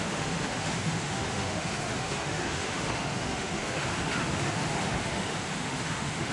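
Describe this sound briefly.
Rain pouring steadily onto standing floodwater on paved ground: a constant, even splashing hiss with no breaks.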